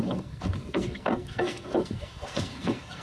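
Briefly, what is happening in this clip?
Sounds of a small wooden fishing boat at sea in a chop.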